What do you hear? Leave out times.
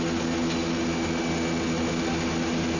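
De Havilland Canada DHC-6-300 Twin Otter's two Pratt & Whitney PT6A-27 turboprop engines and propellers droning steadily on final approach, heard from inside the cockpit: a low propeller hum with a thin, high turbine whine over it.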